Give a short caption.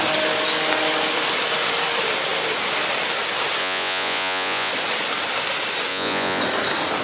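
Stream water running with a steady rushing, with small birds chirping now and then.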